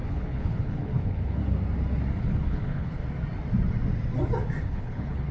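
Steady low rumble of street traffic. A short, faint wavering sound rises in pitch about four seconds in.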